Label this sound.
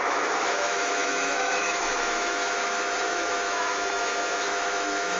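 room tone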